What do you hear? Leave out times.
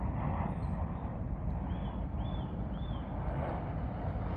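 Small birds chirping and singing over a steady low rumble of outdoor background noise. High falling chirps and runs of four or five short arched notes come again and again.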